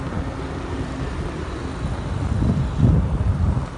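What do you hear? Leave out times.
Motorcycle engine running steadily while riding along a street, with a continuous low hum and road and wind rumble.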